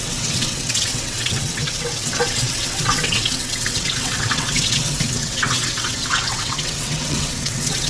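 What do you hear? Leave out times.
Kitchen faucet running steadily into a stainless-steel sink as lettuce leaves are rinsed under the stream.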